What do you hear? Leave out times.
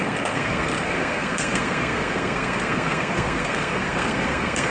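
Light metallic clicks from a wrench working the cylinder-head bolts of a VW 1.4 TSI engine, scattered irregularly.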